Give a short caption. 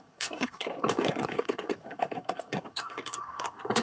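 Screwdriver turning out the small screws of a steel UPVC door lock case: irregular metallic clicks, ticks and scraping, with the lock body rattling against the table.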